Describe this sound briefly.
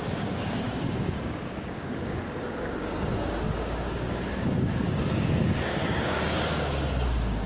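Street traffic noise, with a heavy vehicle passing close by.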